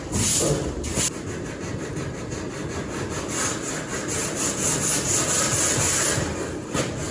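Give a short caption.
Hand sanding with 60-grit sandpaper on a canoe's T-Formex plastic hull, scuffing off the shine so the epoxy for a skid plate will bond.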